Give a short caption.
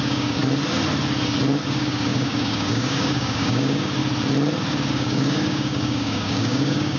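Scania R730's 16-litre V8 diesel running through its loud exhaust.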